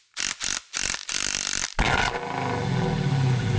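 A quick run of short, sharp bursts of noise with gaps between them, then, about one and a half seconds in, an engine starts running steadily with a low, even note.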